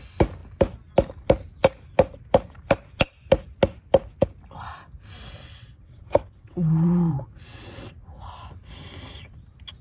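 Large heavy chopping knife chopping red chillies on a round wooden chopping block: about fourteen sharp knocks, roughly three a second, then a single knock and softer handling sounds.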